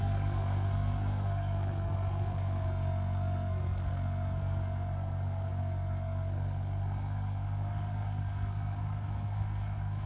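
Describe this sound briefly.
New Holland tractor's diesel engine running steadily under load while pulling a 15-tine cultivator through the soil.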